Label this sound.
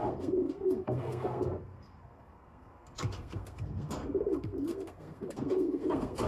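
pigeon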